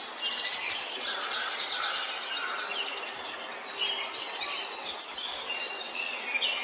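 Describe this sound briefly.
High-pitched animal chirping and squeaking, in rapid trills that come and go, with a few short higher-pitched calls in between.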